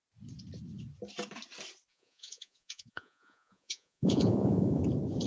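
Low, scraping rubbing noise close to a microphone, like hands or material brushing against it. A softer stretch comes about half a second in, then scattered small clicks, then a much louder rubbing rumble near the end.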